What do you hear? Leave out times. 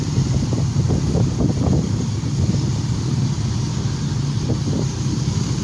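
Motorcycles running at low speed in a convoy: a steady engine rumble with a hiss of road and wind noise over it.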